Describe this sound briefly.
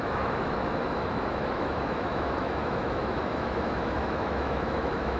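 Steady ambient noise of a large train-station hall, even and unbroken, with a faint constant high whine and a low hum, and no distinct events.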